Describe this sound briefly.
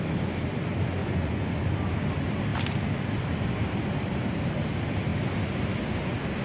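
Steady outdoor background roar of an open street-side path.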